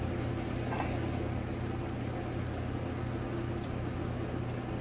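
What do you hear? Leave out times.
A steady low mechanical hum.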